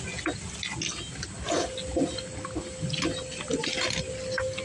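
Close-up eating by hand: irregular wet clicks and smacks of chewing and lips, and fingers squishing rice and curry. A faint steady hum joins about two seconds in.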